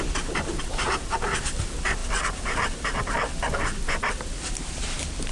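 Felt-tip marker scratching and squeaking on paper in short, irregular strokes as two words are handwritten.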